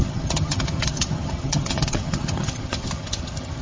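Small wood campfire crackling faintly, with a few sparse pops that thin out over the seconds.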